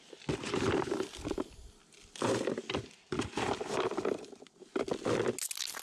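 Handfuls of boilies being scooped and dropped into a bait bucket, the hard bait balls clattering against each other and the bucket again and again.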